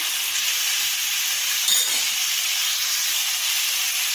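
Raw chicken pieces and sliced onions frying in oil in a stainless steel pan, a steady sizzling hiss as the salted chicken starts to give off its water. One brief click about two seconds in.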